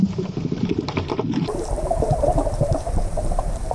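Underwater sound picked up by a camera in the sea: a dense patter of small clicks and crackles. After a cut about two seconds in, a low watery rumble with some bubbling follows.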